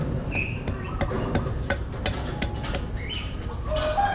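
Wooden pestle pounding in a clay mortar (krok and sak) for som tam, a series of dull knocks about one every half second to second. A short high-pitched chirp sounds about half a second in.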